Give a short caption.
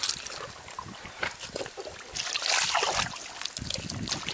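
Bare feet wading through shallow muddy water, sloshing and splashing in irregular bursts.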